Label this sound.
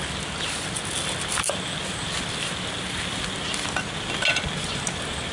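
cleaver chopping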